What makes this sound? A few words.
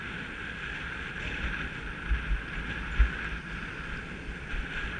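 skis on snow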